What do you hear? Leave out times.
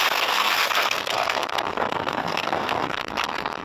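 Loud rushing noise that starts suddenly, with many small clicks and knocks through it: snow and slush thrown over a car's windshield and body.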